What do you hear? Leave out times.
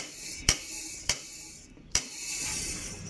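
Sharp metallic clicks from the switch plate on top of a Maytag washing machine motor as it is handled.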